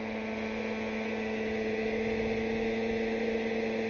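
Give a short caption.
Radio-controlled scale MD 369 helicopter running, with a loud, steady whine from its drive and rotors as it comes in, hovers low and sets down.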